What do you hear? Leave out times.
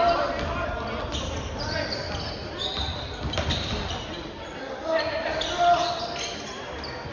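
Basketball being dribbled and bounced on a hardwood gym floor in a large hall, with repeated sharp bounces, over spectators' voices and calls from the stands.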